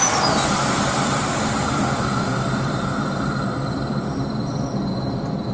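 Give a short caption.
Ex-Kintetsu 16000-series electric train standing at the platform with a steady low hum.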